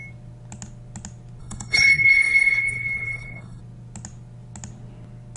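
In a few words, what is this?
game chime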